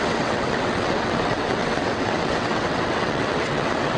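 Parvati River rapids rushing: a steady, loud wash of white water from a fast, strong current.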